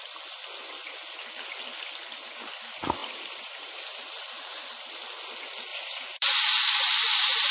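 Floured chicken tenderloins frying in hot oil in a skillet: a steady sizzle, faint at first, then suddenly much louder about six seconds in. A small knock about two and a half seconds in.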